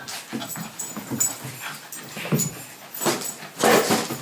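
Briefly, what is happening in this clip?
A Cavachon and a Yorkshire terrier playing: quiet dog noises and scuffling in short, irregular bursts, with small clicks.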